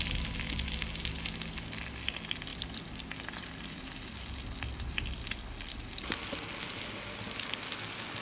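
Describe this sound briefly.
Egg frying in a small pan over a wood campfire: a steady sizzle with crackles that gradually fades.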